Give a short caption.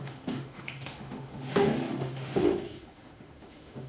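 A stream of water splashing onto a desktop PC case's steel panels and plastic front bezel while a hand scrubs and wipes the wet surfaces, with irregular louder splashes several times.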